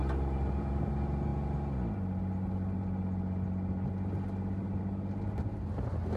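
Willys pickup's engine running on the move: a steady drone that drops in pitch about two seconds in, then holds steady. A brief rushing noise comes near the end.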